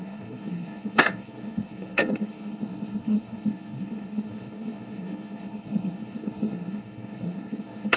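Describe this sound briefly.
A few sharp metallic clicks as pliers and a soldering iron tip work the DC power jack loose from a laptop motherboard during desoldering, over a steady low hum.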